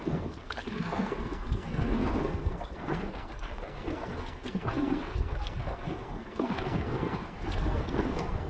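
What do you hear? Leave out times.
Kayak being paddled on a river: paddle blades dipping and splashing and water lapping at the hull, with an occasional sharp knock.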